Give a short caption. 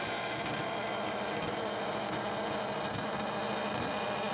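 Bandsaw cutting through thin aluminum sheet: the saw runs steadily as the blade cuts along the marked outline.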